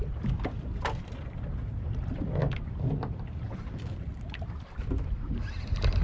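Wind buffeting the microphone and choppy water slapping against a small boat's hull, with scattered short knocks and splashes, louder for a moment near the end.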